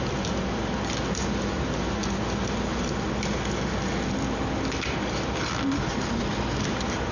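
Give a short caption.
Crinkling and rustling of vinyl decal sheets and their peeled backing being handled and smoothed flat by hand.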